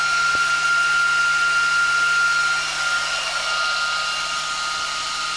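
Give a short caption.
Cooling fans of a 2 m LDMOS pallet amplifier running steadily.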